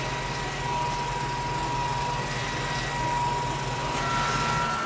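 Car-wash air dryers blowing: a steady rush of air with a high whine and a low hum, which winds down with a falling whine shortly before the end.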